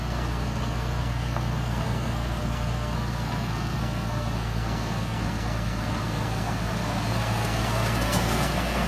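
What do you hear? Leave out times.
A truck's engine runs steadily with tyre and road noise, heard from inside the cab while driving along a dirt road. There is a constant low engine hum under a rushing haze.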